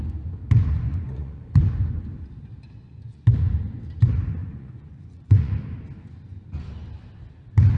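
A basketball bounced on a wooden sports-hall floor as it is dribbled, about once a second, each bounce a sharp thud that echoes round the hall.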